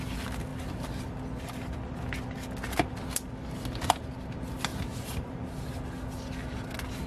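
Stiff pages of a ring binder being turned and handled by hand, rustling, with a few sharp clicks and taps, the loudest a little past the middle.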